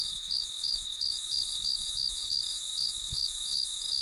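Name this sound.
cricket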